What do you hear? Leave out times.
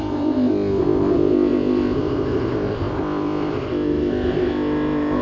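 Kawasaki Z1000 inline-four engine in a converted Yamaha Raptor 700 quad, heard on board while riding.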